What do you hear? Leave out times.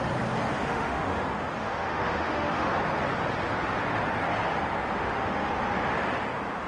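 Road traffic with vintage double-deck buses and cars driving past: a steady rush of engine and tyre noise.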